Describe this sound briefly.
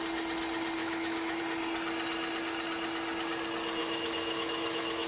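Vonder MPA1010 airless paint sprayer's electric motor and pump running steadily at full speed: a loud, even hum with a faint high whine above it.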